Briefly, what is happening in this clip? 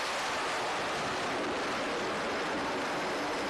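F/A-18 Super Hornet's twin jet engines at full power on a carrier's steam catapult, a loud steady roar.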